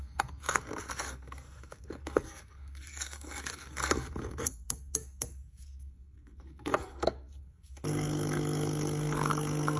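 Clicks and knocks of a coffee capsule being handled and loaded into a De'Longhi Nespresso capsule machine. About eight seconds in, the machine's pump starts with a sudden, steady hum as it brews a double shot of espresso.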